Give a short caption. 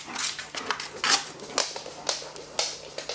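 A large dog sniffing and snuffling at close range.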